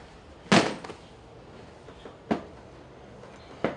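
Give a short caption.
A few short knocks and thumps of a man moving about in a small room as he puts down a bag and sits on a sofa.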